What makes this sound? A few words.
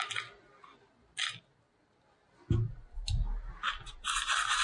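scissors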